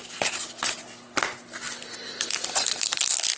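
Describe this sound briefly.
A foil pack of 2013-14 Upper Deck SP Authentic hockey cards being torn open by hand and mouth: a few light clicks and rustles of card handling.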